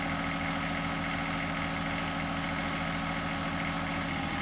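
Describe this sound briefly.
Kubota B21 compact tractor's three-cylinder diesel engine running steadily while the backhoe is worked, its note changing briefly a few times.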